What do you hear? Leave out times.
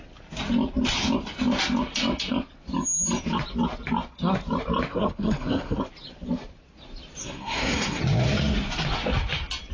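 Domestic pigs grunting in quick rhythmic runs.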